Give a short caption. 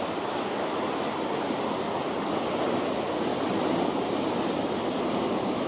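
White drummer cicada (Arunta perulata) calling: a loud, continuous high-pitched buzz that holds steady without a break.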